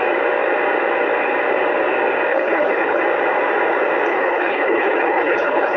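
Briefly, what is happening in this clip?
Steady static hiss from a Uniden Bearcat CB radio's speaker on AM channel 28, with the channel open and no one talking through it.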